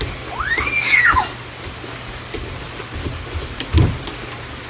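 A young child's single high squeal that rises and falls in pitch, over a steady hiss of rain; about four seconds in, one sharp thump.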